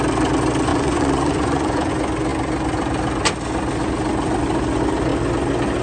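Caterpillar D8K bulldozer's six-cylinder diesel engine idling steadily, with one sharp click about three seconds in.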